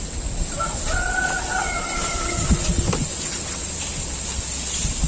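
A rooster crowing once, a single long call held for about two and a half seconds starting about half a second in, over a steady high-pitched whine. A dull knock comes near the end.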